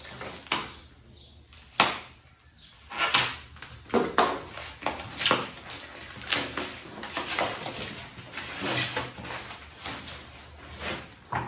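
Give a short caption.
Plastic packaging wrap being handled and pulled off by hand: irregular crinkling and rustling, with several sharp, louder crackles spread through.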